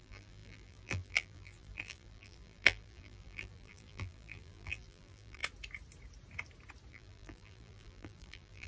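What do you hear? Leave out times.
Pomeranian gnawing a raw pork backbone: irregular sharp clicks and cracks of teeth on bone, a few much louder than the rest.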